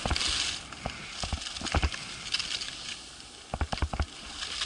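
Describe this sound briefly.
Skis hissing and scraping over packed piste snow on a downhill run, with wind rushing over the microphone and several low thuds of wind buffeting scattered through.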